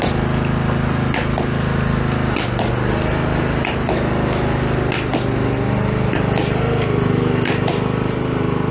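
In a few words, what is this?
hurley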